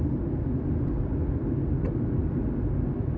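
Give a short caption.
Steady low rumble of a car's road and engine noise inside the cabin.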